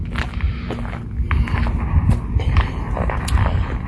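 Footsteps, with irregular light clicks and knocks and the rustle of a handheld camera being moved.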